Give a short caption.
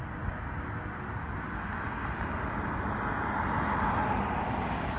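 A vehicle passing by.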